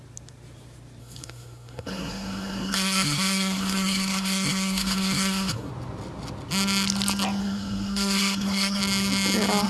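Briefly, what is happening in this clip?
Handheld ultrasonic dental plaque remover buzzing with a steady hum as its vibrating tip scrapes tartar off a dog's canine tooth.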